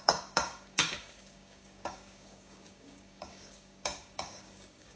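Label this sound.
spoon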